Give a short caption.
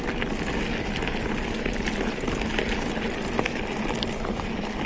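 Mountain bike rolling along a packed-dirt trail: a steady rush of tyre and wind noise, with many small clicks and rattles throughout.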